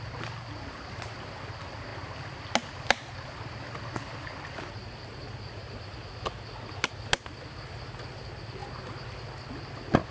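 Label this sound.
cleaver chopping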